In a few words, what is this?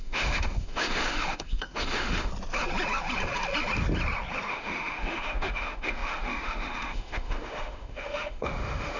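fishing reel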